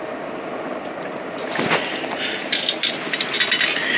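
Hand-pumped spray bottle misting a woodlouse enclosure to keep its humidity up: a faint hiss, then from about two seconds in a cluster of quick trigger clicks and short sprays.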